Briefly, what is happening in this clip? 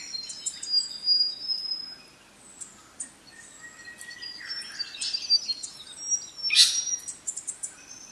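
A mix of wild birds calling and singing: chirps, short trills and whistled notes from several birds, coming and going.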